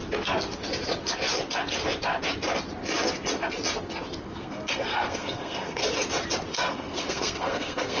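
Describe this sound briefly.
Close-up eating sounds: a whole cooked chicken torn apart by hand, with wet chewing, lip smacking and breathing, as a run of irregular small crackles and clicks.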